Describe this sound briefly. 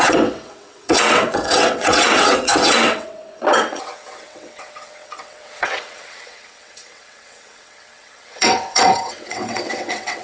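Metalworking tool sounds.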